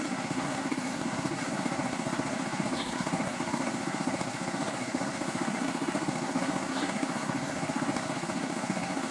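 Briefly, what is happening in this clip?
Portable twin-tank air compressor running steadily, its piston pump chugging with a fast pulsing beat as it pumps air through a hose to charge an air cannon.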